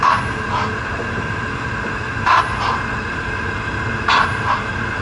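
Roco HO-scale model of the BR 10 002 steam locomotive running very slowly: soft puffs like chuffs come in pairs about every two seconds, over a steady faint hum.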